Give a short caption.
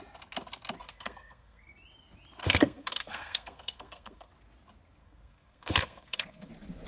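Yamaha YZ250 two-stroke dirt bike being kickstarted several times: each kick a short clunk as the engine turns over, but it never fires and no running engine follows. The bike will not start.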